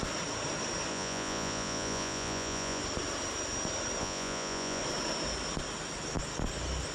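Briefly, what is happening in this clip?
Riverside ambience.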